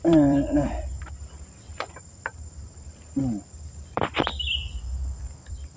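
Steady high-pitched insect buzzing, with a few scattered sharp clicks and one louder snap about four seconds in.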